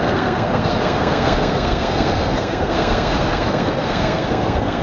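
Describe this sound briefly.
Steady wind rushing over the onboard camera's microphone on a Twinstar twin-motor electric RC plane in flight. A faint motor whine rises and falls in pitch with the throttle now and then.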